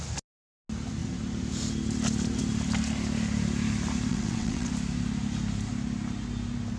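An engine running steadily at an even low pitch, with a few light clicks over it; the sound drops out completely for about half a second near the start.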